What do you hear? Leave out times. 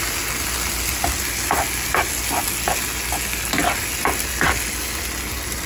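Chili of browned ground beef and diced tomatoes sizzling steadily in a skillet as a spatula stirs it, with light irregular clicks and scrapes of the spatula against the pan.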